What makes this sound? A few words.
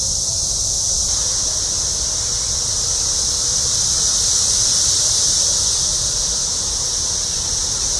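cicada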